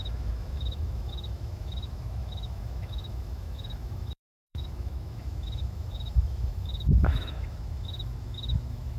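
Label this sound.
wind, insect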